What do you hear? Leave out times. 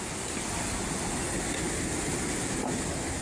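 Crowbars and hammers striking and prying at wooden deck planks being torn up.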